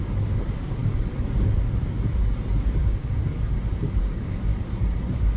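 Wind buffeting the microphone: a loud, steady low rumble that rises and falls irregularly.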